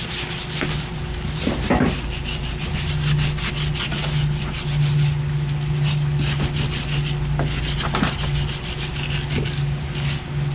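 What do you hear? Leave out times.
Wire brush scrubbing caked-on oil off a degreaser-soaked engine oil cooler from a 6.9 diesel, in quick rasping strokes. A few sharp knocks stand out.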